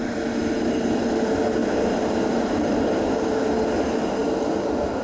Soundscapes > Urban
Passing Tram 22
city, field-recording, outside, street, traffic, tram, trolley, urban